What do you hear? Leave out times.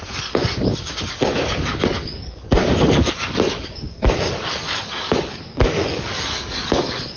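Consumer fireworks going off: a rapid, irregular series of sharp bangs and crackling aerial bursts, coming in dense clusters with short lulls between.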